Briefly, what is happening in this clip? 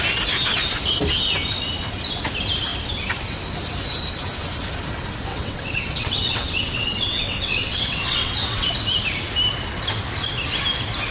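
Small songbirds chirping in short repeated clusters of high notes.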